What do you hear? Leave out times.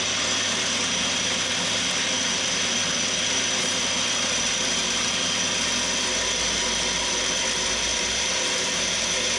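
Cormak ZX 7045 mill-drill running at a steady speed, a constant motor-and-gear hum with a high whine, while a drill bores holes in an aluminium plate.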